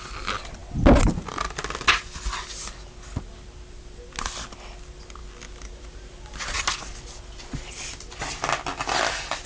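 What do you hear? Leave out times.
Paper rustling and handling noise as a picture book's pages are turned and the book is handled right at the microphone.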